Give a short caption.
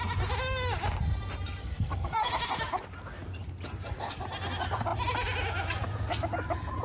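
Farm animals and poultry calling.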